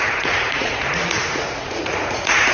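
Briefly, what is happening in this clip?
A small audience applauding.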